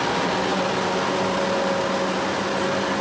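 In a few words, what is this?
race car engines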